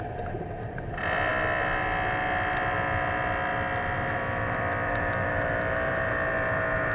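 Steady machine hum made of several held tones, which cuts in sharply about a second in and then holds level, with faint scattered clicks.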